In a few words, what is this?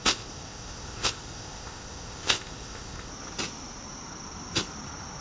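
swing blade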